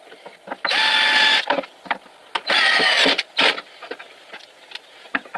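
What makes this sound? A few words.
cordless drill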